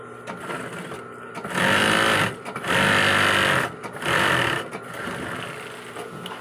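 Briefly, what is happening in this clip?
Industrial sewing machine stitching fabric in short runs.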